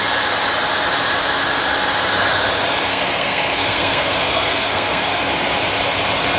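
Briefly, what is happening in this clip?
Hand-held hair dryer blowing steadily, a rushing air noise whose tone shifts a few times.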